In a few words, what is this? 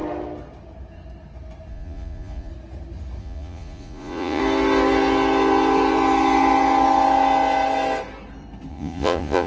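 train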